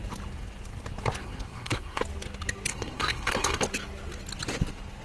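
Irregular clicks and knocks of circuit boards and small metal hardware being handled and fitted together. There is one sharp knock about a second in and a quick cluster of clattering around two and a half to three and a half seconds in.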